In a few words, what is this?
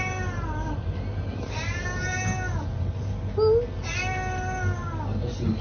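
cat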